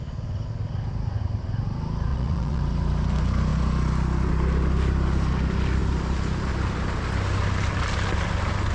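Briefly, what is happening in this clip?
A 4x4's engine running under load.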